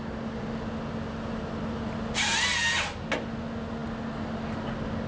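Caterpillar 320D excavator's diesel engine and hydraulics running steadily, working a Ponsse H7 harvester head with no load on it. About two seconds in, a loud high hydraulic whine lasts under a second, followed by a sharp click.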